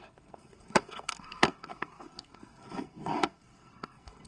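Handling noise: sharp clicks and light knocks as hard plastic parts are moved about. The two loudest clicks come about a second in and about half a second later, then a short clatter around three seconds in.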